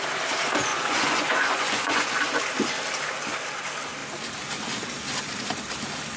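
Light knocks and rustles as a fabric Molle pouch is pressed and fitted onto a metal Molle panel, over a steady noisy background.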